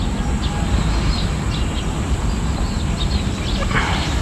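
Birds chirping over a steady low rumble, with one short rushing swish a little after three and a half seconds in.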